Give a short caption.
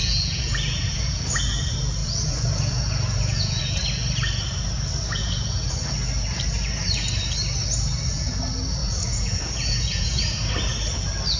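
Forest ambience: a steady high-pitched insect drone, with many short, falling bird chirps scattered through it.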